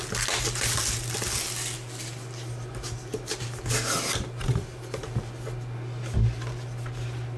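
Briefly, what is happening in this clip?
A utility knife slicing through the plastic shrink-wrap of a sealed trading-card box.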